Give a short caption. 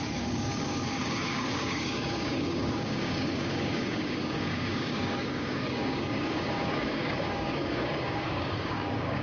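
Freight train passing with a steady rumble of locomotive and wheels, its horn growing audible in the later part. After a short break in the sound, a diesel locomotive horn sounds loudly in three blasts, the last one held, as the train crosses a road.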